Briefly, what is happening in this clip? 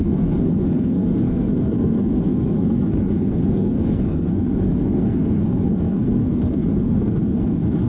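Steady low rumble of a jet airliner's engines and airflow heard from inside the passenger cabin on final approach.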